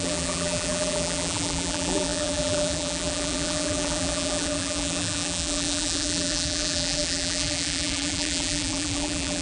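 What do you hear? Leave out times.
Thermwood 5-axis CNC router running steadily: a spindle hum with a higher overtone under a constant hiss of compressed air blowing on the cutter, as a 1/8-inch high-speed cutter routes holes into polyethylene.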